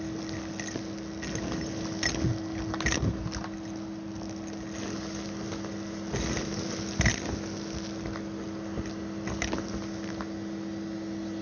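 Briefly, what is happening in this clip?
Vacuum cleaner running with a steady motor hum, its bare metal wand sucking fluff and small hard debris off carpet. Frequent irregular clicks and rattles as grit and beads shoot up the tube.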